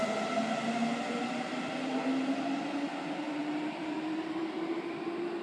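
Seibu 9000 series electric train pulling away from the platform, its traction motors whining with several tones that climb steadily in pitch as it accelerates, over wheel and running noise that fades slowly as it draws off.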